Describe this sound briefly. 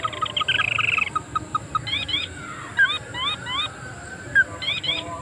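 Crake calls, fitting the ruddy-breasted crake.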